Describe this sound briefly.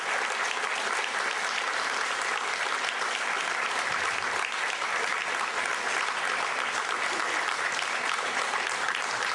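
Audience applauding steadily, a dense unbroken clapping that keeps going throughout.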